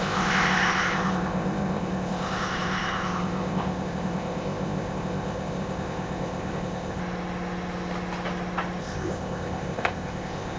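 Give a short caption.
Kintetsu 8600-series electric train standing still with its doors open before departure: a steady electrical hum from its equipment, holding one pitch throughout.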